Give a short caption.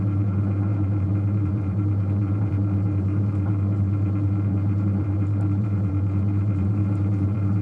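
Electric potter's wheel running at speed: a steady motor hum that holds one pitch throughout.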